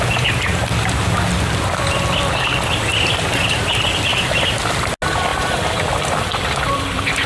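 Metal ladle stirring boiling vegetable soup in an aluminium pot, with scattered clinks and scrapes against the pot. Animal calls sound in the background, and the sound cuts out briefly about five seconds in.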